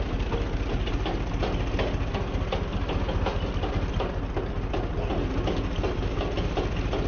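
A U445 DT tractor's diesel engine running steadily at idle, with a regular light clatter of knocks over the low rumble from the screw-cone log splitter driven off its rear.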